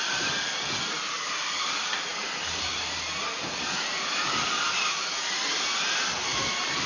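Several Kyosho Mini-Z RWD electric RC cars racing together: the high whine of their small electric motors, several at once, each rising and falling in pitch as the cars speed up and slow down through the corners.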